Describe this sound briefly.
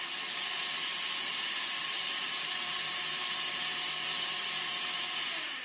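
Countertop blender running steadily, puréeing malunggay (moringa) leaves with egg.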